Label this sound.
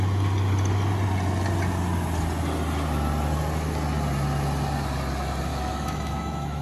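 tractor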